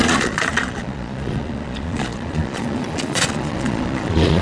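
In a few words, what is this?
skateboard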